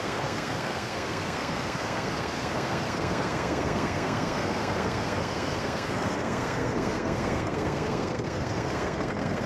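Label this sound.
firecracker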